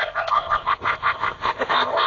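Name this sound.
laughter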